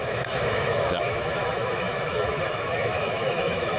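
Sharp crack of a bat hitting a pitched baseball about half a second in, fouling it off into the stands, over the steady murmur of a ballpark crowd.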